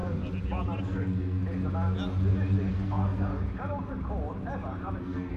Silverstone Circuit, Towcester, UK - british motorcycle grand prix 2019 ... moto three ... fp3 ... contd ...
british motorcycle grand prix 2019 ... moto three ... free practice 3 contd ... maggotts ... lavalier mics clipped to bag ... backgound noise ...